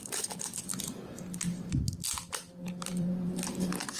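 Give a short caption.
Foil Pokémon TCG booster pack wrapper crinkling and tearing in the hands as it is opened and the cards are pulled out: a long run of sharp crackles, with a couple of short dull handling sounds late on.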